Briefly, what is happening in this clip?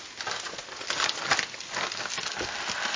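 Plastic bag of grated Parmesan cheese crinkling as it is handled and shaken out over a skillet, with irregular crackles.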